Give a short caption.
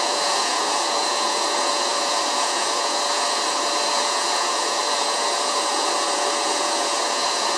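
White vacuum cleaner running steadily, a steady whine over the rush of air as its nozzle sucks at sheets and comforters.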